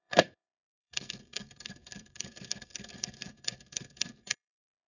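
Typewriter keys clacking: one sharp key strike, then a rapid run of keystrokes for about three and a half seconds that stops abruptly.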